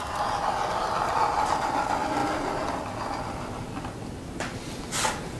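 Marking knife drawn along a steel framing square, scoring a line across a plywood panel: a steady scrape lasting about four seconds. A few light knocks follow near the end as the square is handled.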